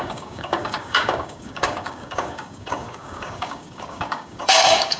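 Irregular metallic clicks and clacks from working a hydraulic shop press and the bearing separator on it, with one louder, harsher clatter near the end.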